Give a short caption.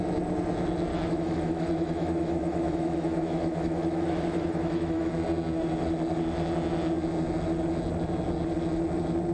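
DJI F550 hexacopter's six electric motors and propellers whirring steadily in flight, heard up close from the camera it carries: a loud, even hum whose pitch wavers slightly.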